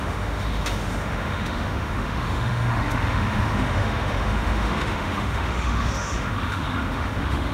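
Sea birds calling, heard as short high chirps repeating about once a second over a steady low background rumble.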